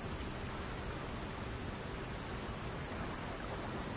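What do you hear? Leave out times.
Steady high-pitched chorus of crickets and other insects over a low, even hiss.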